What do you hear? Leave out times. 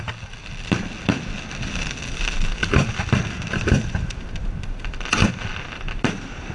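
Fireworks aerial shells fired from racks of mortar tubes, hand-lit with a road flare: a quick, uneven run of sharp bangs, some single and some in close clusters, over a steady hiss.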